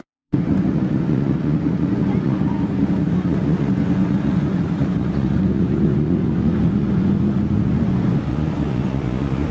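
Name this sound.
car engine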